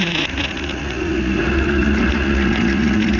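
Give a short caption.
Rotax Max 125 cc two-stroke kart engine at racing speed, heard from on board: revs held high on the straights, falling several times as the kart brakes into corners and climbing again as it accelerates out.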